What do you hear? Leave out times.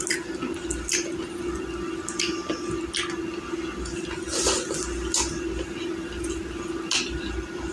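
Close-miked eating sounds from a man eating rice and chicken biryani with his fingers.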